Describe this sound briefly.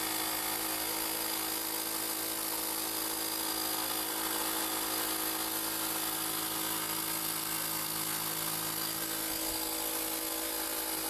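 Small 12-volt 300 psi piston air compressor running steadily while inflating a balloon.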